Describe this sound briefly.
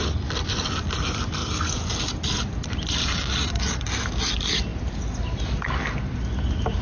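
Knife scraping and cutting through a whole beluga sturgeon on a wooden cutting board, splitting it along the backbone.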